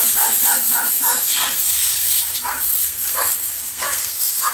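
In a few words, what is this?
dog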